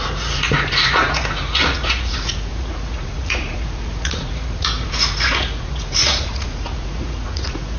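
Steamed blue crab being picked apart by hand and eaten close to the microphone: brittle shell crackling and wet chewing clicks, coming in several short clusters.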